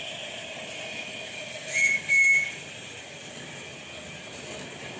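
Whistle of a live-steam Märklin BR89 model locomotive, blown as two short toots about two seconds in, each a single high steady tone, the second a little longer. A steady background noise runs under it.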